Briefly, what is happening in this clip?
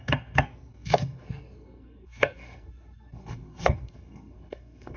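Kitchen knife knocking on a wooden cutting board as vegetables such as tomatoes are cut: short knocks, some in quick runs, spaced irregularly.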